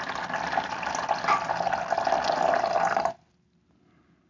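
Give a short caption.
Water poured in a stream from a plastic container into a plastic tub, splashing as it fills.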